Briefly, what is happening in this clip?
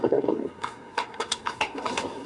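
Ford F-250 automatic locking hub turned and worked by hand: irregular metallic clicks and clatter from its gears and locking parts, with a couple of short scraping rubs, as freshly applied silicone lubricant is worked into the mechanism.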